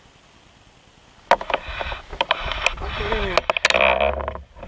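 A run of sharp knocks and clatter with a splashing rush, starting about one and a half seconds in and lasting about three seconds, as a hooked fish is brought alongside the kayak and landed.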